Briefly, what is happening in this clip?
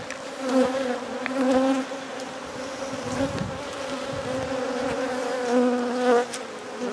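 Agitated honey bees buzzing close around the microphone, a steady hum that swells as individual bees fly near.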